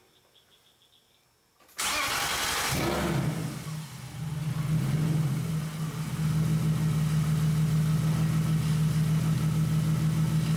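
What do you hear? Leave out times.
BMW M52B30 straight-six engine starting.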